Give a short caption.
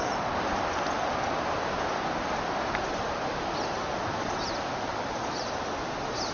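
Outdoor ambience.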